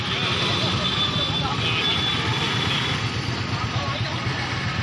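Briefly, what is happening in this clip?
Vehicle engine running close by, a steady low rumble, with indistinct voices of people talking over it.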